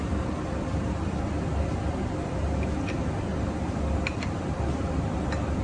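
Steady low mechanical rumble and hum, like a kitchen fan or machine running. Over it come a few light clicks of a metal utensil against a ceramic plate as a cooked rice dumpling is cut open, about a third of half a second in, then near the middle, twice a little later, and once more near the end.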